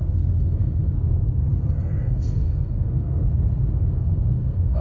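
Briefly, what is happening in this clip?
Steady low rumble of a Subaru driving slowly on a snow-covered road, heard from inside the cabin.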